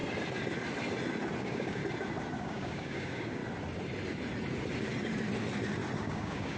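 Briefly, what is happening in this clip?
Container freight train running past at close range: a steady loud rumble of steel wheels on the rails, with a repeating beat as the wagons' wheelsets roll by.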